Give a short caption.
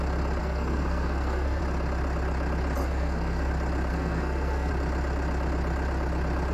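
JLG telehandler's diesel engine running steadily at idle.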